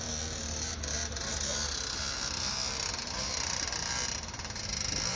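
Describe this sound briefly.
Small motorbike engine powering a ride-on cement mixer, buzzing steadily as it is driven.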